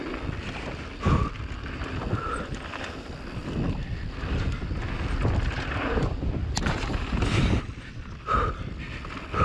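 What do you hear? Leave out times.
Giant Reign Advance full-suspension mountain bike racing down a dirt trail, heard from a chin-mounted helmet camera. Wind buffets the microphone while the tyres rumble and the bike knocks and rattles over bumps.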